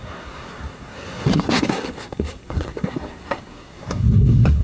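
Uneven footsteps on dry grass and dirt, with a few sharp clicks, starting about one and a half seconds in after a quiet start. A loud low rumble on the microphone comes near the end.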